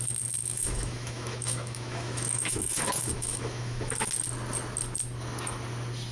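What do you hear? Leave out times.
Light metallic jingling in several short bursts, with scattered clicks, over a steady low hum.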